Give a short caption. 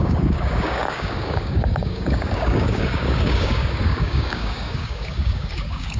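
Small waves lapping on a sandy beach, with wind noise on the microphone throughout.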